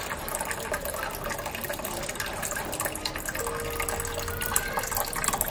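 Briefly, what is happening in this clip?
Water running and splashing during a nano aquarium water change.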